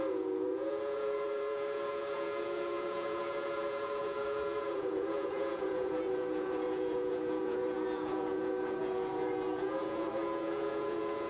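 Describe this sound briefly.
Steam locomotive working hard with a fast rhythmic chuffing.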